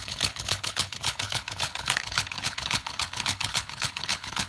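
Battery-powered Chubby Puppies Dalmatian toy clicking rapidly and evenly as its motorised legs waddle it along, about ten clicks a second.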